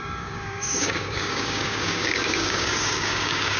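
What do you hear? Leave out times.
Hydraulic pump of a handmade 1/8-scale RC excavator whining steadily.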